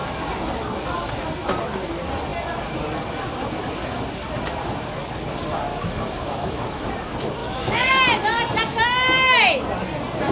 美秀傳統市場, Xinzhuang Dist., New Taipei City - Walking through the traditional market
Walking through the traditional market
Zoom H4n
New Taipei City, Taiwan, 23 June